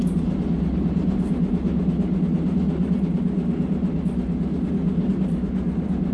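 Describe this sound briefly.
Kansas City Southern de México diesel locomotive under way, heard from inside its cab: a steady, loud, low drone of the engine and wheels on the rails, with scattered light clicks and rattles.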